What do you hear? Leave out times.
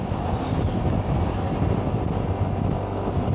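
Maxi-scooter riding at about 46 km/h in town: a steady engine drone under wind rushing across the microphone, with road noise.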